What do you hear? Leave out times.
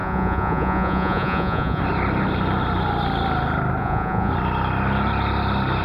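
Go-kart engine running under load from on board the kart.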